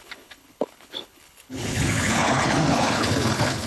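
Volkswagen Polo rally car's engine and spinning tyres, a loud rough noise that starts suddenly about halfway through and lasts about two seconds as the car tries to drive out of a soft verge. It is preceded by near silence with a couple of faint clicks.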